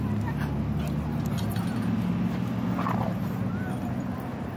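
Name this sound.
vehicle engine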